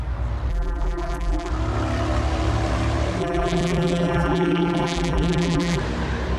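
A car engine running as the vehicle passes close by: a low engine sound that builds to its loudest about four and a half seconds in, then fades.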